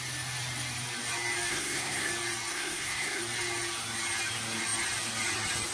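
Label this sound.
angle grinder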